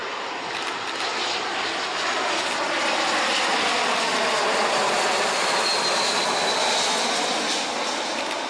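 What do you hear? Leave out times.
Airbus A320 jet airliner on landing approach passing low overhead.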